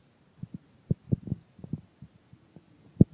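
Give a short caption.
Irregular soft, low thumps and taps, about a dozen at uneven spacing.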